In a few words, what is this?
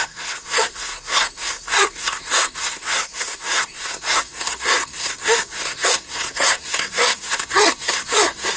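hand saw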